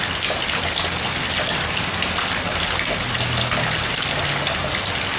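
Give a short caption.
Heavy rain falling steadily on a flooded yard, spattering on standing water and into a water-filled tub, with water running.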